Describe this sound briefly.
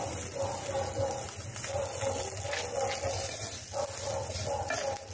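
Seasoned dried fish sizzling in a nonstick frying pan, turned with chopsticks: light clicks of chopsticks against the pan over the frying.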